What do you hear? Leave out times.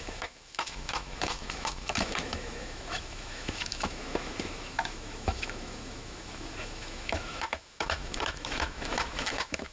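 Knives being batoned through firewood: a wooden baton knocking on the knife spines in quick irregular strikes as the wood splits.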